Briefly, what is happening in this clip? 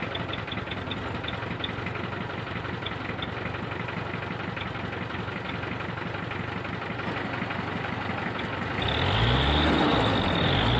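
Mitsubishi L300 pickup's diesel engine, just started, idling through a tailpipe fitted with a homemade fake turbo whistle, a small bicycle hub cup welded onto the exhaust tip.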